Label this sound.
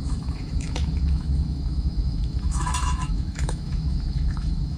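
cat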